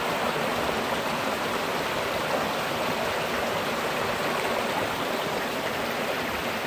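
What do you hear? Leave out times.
Shallow rocky creek splashing over small cascades.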